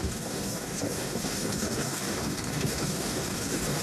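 Tornadic wind and driving rain pelting an armored storm-chasing vehicle, heard from inside the cab: a dense, steady rush peppered with many small hits on the body and windshield.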